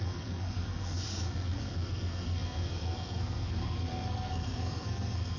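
Union Pacific freight train's diesel locomotives, an EMD SD70M leading a GE AC4400CW, running past with a loud, steady low rumble.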